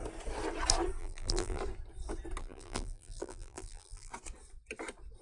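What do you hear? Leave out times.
Plastic clicks, taps and scraping as a metal pry tool and hands work the LCD screen and white plastic bezel of an HP all-in-one loose from its frame.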